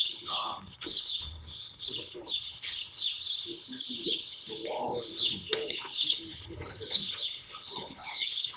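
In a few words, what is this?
bird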